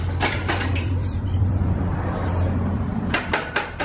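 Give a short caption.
Steel yoke parts, bolts and tools clanking and clinking as the yoke is put together, in four short clusters of knocks.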